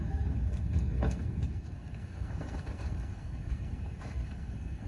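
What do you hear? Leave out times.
Steady low rumble of cabin noise inside an airliner taxiing on the ground, with scattered clicks and knocks.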